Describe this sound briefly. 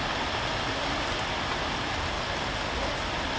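Steady rain falling, an even hiss with a few scattered drop ticks.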